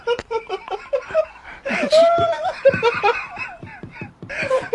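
A person laughing in many quick, short giggles, with one longer drawn-out note about two seconds in.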